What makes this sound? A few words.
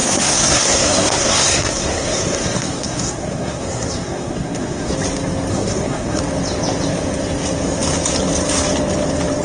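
fishing line handling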